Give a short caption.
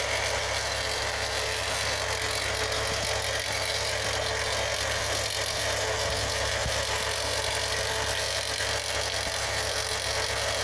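Vintage tractor engine running steadily as it tows a gang of cylinder (reel) mowers across grass, the mower reels spinning as they cut.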